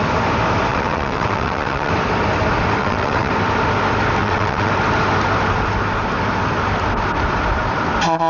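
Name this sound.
truck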